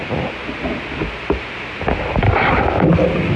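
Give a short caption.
Cardboard box handled close to the microphone while its packing tape is picked at: scattered sharp knocks and taps.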